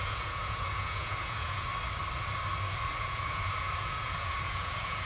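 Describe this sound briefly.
Boeing B-52 bombers' Pratt & Whitney TF33 turbofan engines running at low power as they taxi.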